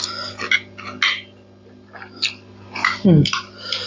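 Metal spoon clinking and scraping against a glass serving bowl and plates as food is dished out, in several separate clinks. A little after three seconds comes a short, loud falling vocal sound.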